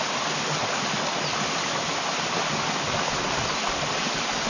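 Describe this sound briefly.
Steady rushing of a small forest stream.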